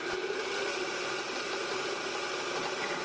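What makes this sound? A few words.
milling machine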